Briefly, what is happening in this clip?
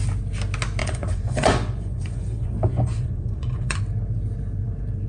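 Light kitchen handling sounds while seasoning a raw chicken in a glass dish: rustling and small clicks of spices being shaken and sprinkled.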